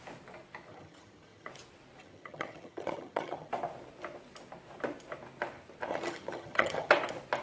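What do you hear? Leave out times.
A hand screwdriver driving in the screw that holds the evaporator of a split air conditioner's indoor unit.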